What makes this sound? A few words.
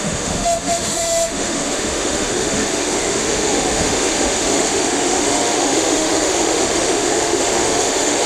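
passenger train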